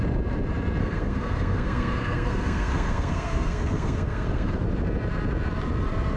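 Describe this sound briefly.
Mountain bike descending fast on a concrete lane: wind rushes over the handlebar microphone and the tyres roll on the concrete, with a faint whine that drifts up and down with speed.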